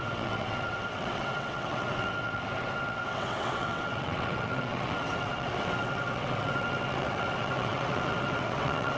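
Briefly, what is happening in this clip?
Steady machinery drone with a constant high-pitched whine over a low hum that slowly shifts in pitch.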